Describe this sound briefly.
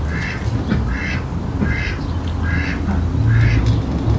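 Ducks quacking.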